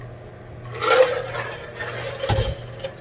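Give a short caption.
A man drinking from a large glass mug: soft gulps and swallows of liquid.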